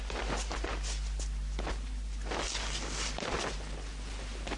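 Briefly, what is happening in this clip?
Footsteps.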